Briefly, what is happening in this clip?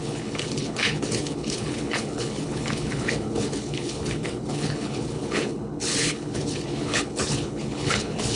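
Soft yeast dough being kneaded by gloved hands on a floured countertop: irregular squishes and soft pats as it is pushed, folded and turned. A faint steady hum runs underneath.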